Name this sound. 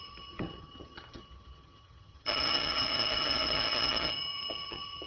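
telephone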